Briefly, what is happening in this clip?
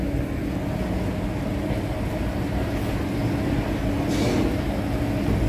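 Steady ambience of a large airport terminal hall: a constant mechanical hum over low rumble.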